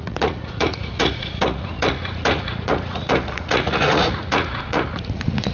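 Hammer striking into the timber frame of a wooden market stall: about a dozen sharp, evenly spaced blows, a little over two a second. A loud low mechanical drone cuts off just before the blows begin.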